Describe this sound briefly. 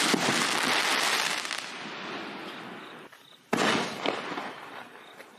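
A 500-gram consumer fireworks cake firing comet shots one at a time.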